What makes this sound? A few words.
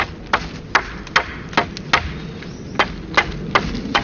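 wood chopping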